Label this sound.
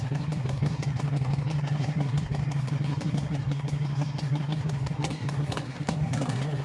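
motorcycle engine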